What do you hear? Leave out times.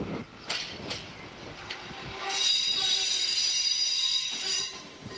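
Berlin S-Bahn class 480 train, pushed by an older class 275 set, rolling slowly over points.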